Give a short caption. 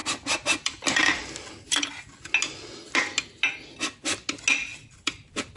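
Irregular light metallic clinks, knocks and scrapes as a connecting rod and its cap are worked in a Ford 4.6L four-valve DOHC V8 block to push a piston out of its bore.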